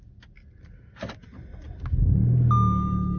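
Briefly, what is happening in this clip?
A 2012 Audi B8 S4's supercharged 3.0-litre V6 starting: a sharp click.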